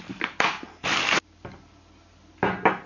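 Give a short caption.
Plastic food wrapping crinkling and rustling as groceries are unpacked by hand, with glass jars and a glass food container clinking and knocking on a countertop.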